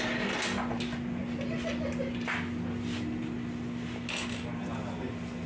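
Scattered light metallic clicks and clinks of small parts and tools being handled inside a large-format printer, over a steady hum.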